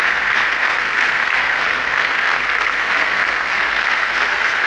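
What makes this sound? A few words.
applause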